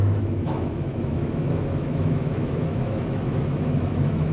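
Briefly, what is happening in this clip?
Schindler hydraulic elevator in travel, heard from inside the car: a steady mechanical hum from the hydraulic drive.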